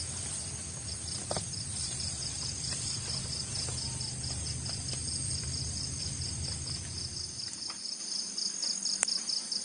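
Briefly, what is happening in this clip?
Night insects calling in a steady chorus.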